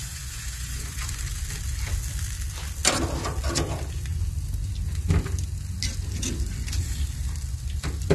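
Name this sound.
grill sizzle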